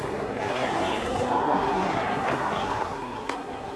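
Wind buffeting a handheld phone's microphone, swelling about a second in and easing off, with a few faint short high chirps and a couple of light handling clicks.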